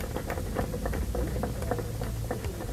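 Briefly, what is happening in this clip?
Light, scattered hand-clapping from a small audience: many irregular separate claps.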